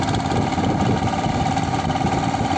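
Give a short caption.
Kirloskar power tiller's single-cylinder diesel engine running steadily under load as its rotary tines puddle a flooded paddy field.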